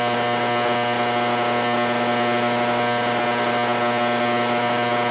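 Vevor 10L ultrasonic cleaner running with its transducers on in a water-filled tank: a steady buzzing hum with a hiss over it.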